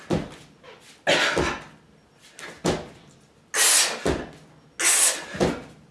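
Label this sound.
breathing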